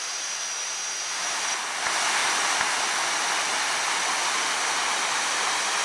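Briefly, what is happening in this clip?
Rushing water of a waterfall over rocks.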